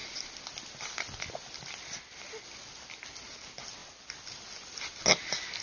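A toothless Cavalier King Charles Spaniel gumming a dental stick: faint, irregular chewing and licking clicks, with one louder click about five seconds in.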